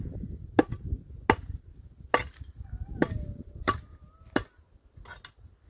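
A series of eight sharp, evenly paced blows, about one every three-quarters of a second, like chopping with a hand tool.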